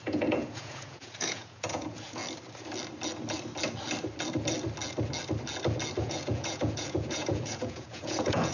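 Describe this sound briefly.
Bursts of rhythmic scraping strokes on metal as the brake hub is cleaned up.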